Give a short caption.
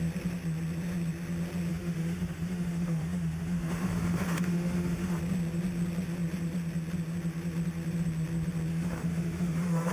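A scratch-built tricopter's motors and propellers humming steadily in flight, heard from the camera mounted on the craft.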